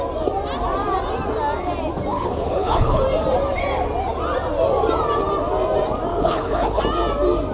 The Sart school, children are playing all around.